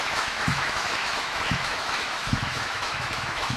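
Audience applauding, a steady clatter of many hands clapping.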